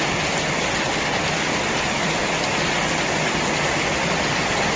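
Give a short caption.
Steady rain falling on wet ground, puddles and garden foliage: an even hiss that does not let up.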